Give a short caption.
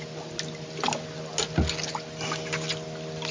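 Wet nylon hand line being hauled in hand over hand, with water trickling and dripping and scattered small splashes and knocks. A steady low hum runs underneath.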